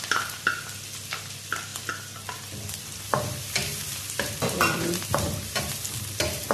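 Chopped onion and minced garlic sizzling as they sauté in a hot non-stick wok. A wooden spatula scrapes and taps against the pan as they are stirred, the strokes louder and more frequent in the second half.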